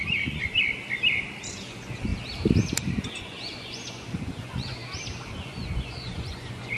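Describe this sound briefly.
Small songbirds singing: phrases of short, repeated high chirped notes, with pauses between. Low dull thumps and rumbles sound under them.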